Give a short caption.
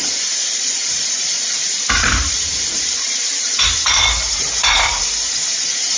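Dishes and cutlery clattering as they are handled and set down during kitchen cleanup: about five separate clinks and knocks, against a steady background hiss.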